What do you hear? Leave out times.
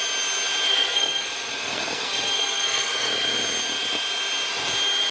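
Electric hand mixer running steadily with a high whine, its beaters whipping heavy cream in a stainless steel bowl toward stiff peaks.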